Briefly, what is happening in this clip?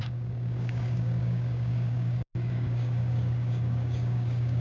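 Metal lathe running with a steady hum.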